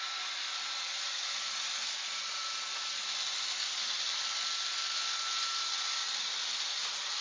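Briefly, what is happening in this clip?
iRobot Roomba robot vacuum running: a steady whirring hiss from its vacuum motor and brushes, with a thin high whine over it.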